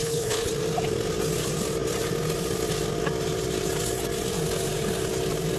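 Steady hissing spray from a hose-fed spray gun on the bare sheet-metal floor of a minivan, over a steady machine hum.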